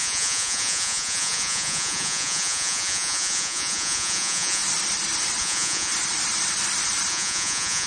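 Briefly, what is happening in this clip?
A 4 kW fiber laser cutting through 12 mm stainless steel plate, its assist-gas jet making a steady hiss as it blows the molten metal out of the cut, with a faint low machine hum underneath.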